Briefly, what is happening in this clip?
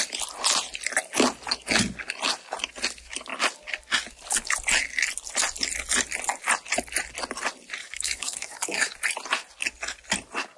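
Close-miked chewing of crispy air-fried makchang: wet, crackling crunches that go on continuously.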